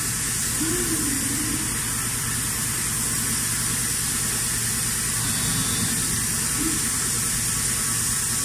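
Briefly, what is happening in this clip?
Robotic bending cell on an all-electric servo press brake at work.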